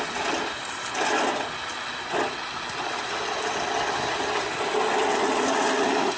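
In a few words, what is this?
electric motor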